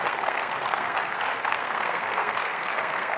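A large audience in a hall applauding steadily, a dense patter of many hands clapping.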